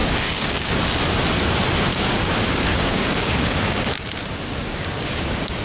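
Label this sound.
wind noise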